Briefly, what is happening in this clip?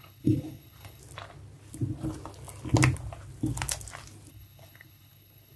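Freshly made green slime being kneaded and squeezed by hand in a glass bowl.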